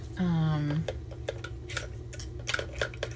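Plastic chocolate-bar wrapper being peeled away from the bar and handled: a run of small crinkly clicks and crackles.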